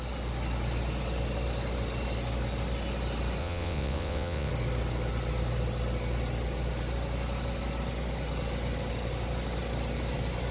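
Marine air-conditioning compressor and its electric drive motor running, giving a steady machinery hum.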